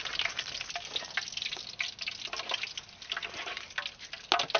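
Flour-coated chicken pieces deep-frying in a wok of hot oil, crackling and sizzling, while a metal utensil stirs them against the wok. A couple of louder knocks come near the end.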